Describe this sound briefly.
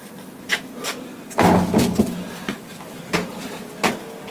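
Workout impacts.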